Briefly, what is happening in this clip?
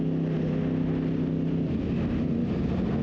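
Sport motorcycle engine accelerating.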